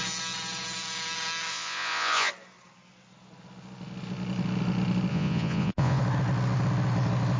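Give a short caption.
Two-stroke snowmobile engines running hard at high revs as the sleds race along the trail: a 1998 Ski-Doo Mach 1 700 and a 1999 Polaris XCR 800, both with loud pipes.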